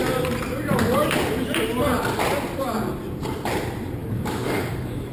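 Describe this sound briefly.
Squash rally.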